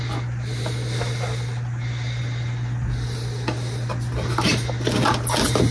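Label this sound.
plastic containers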